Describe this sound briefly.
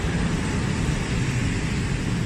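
PKP Intercity passenger train hauled by an electric locomotive running into the station and past the platform.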